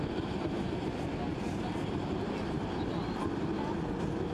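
R142 subway car running at speed through a tunnel: steady rumble of wheels on the rails, with a whine rising and then falling away near the end.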